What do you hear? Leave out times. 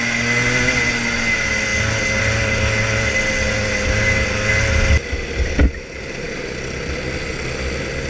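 Rotax Junior Max 125cc two-stroke kart engine heard onboard, revving up and down through the corners.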